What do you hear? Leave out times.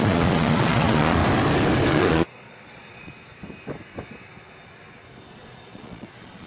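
F-35B's jet engine and lift fan running loud and steady as it hovers close over the deck.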